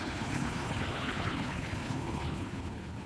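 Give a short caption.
Steady low outdoor rumble.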